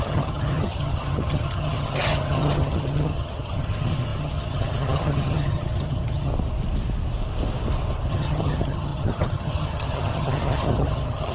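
Wind buffeting the microphone while riding a bicycle: a steady, loud low rumble. There is a brief hiss about two seconds in.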